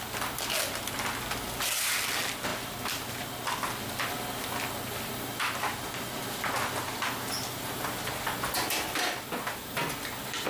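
Workshop clatter: irregular knocks and clacks of utensils and containers being handled, over a steady low hum. A brief hissing scrape comes about one and a half seconds in.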